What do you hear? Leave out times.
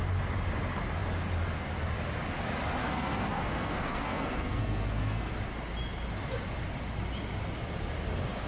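Road traffic going by.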